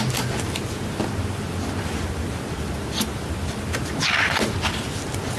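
Paper handling on a thick softcover photo book: light ticks and rustles as the pages are held, then one page turned over a little past the middle, a brief papery swish ending in a sharp tick.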